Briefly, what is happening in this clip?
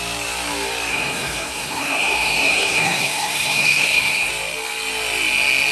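Handheld power sander running against the bare steel of a welded quarter panel, with a steady high whine that swells and eases as it is pressed and moved over the metal. This is sanding down the repaired panel to prepare it for bodywork.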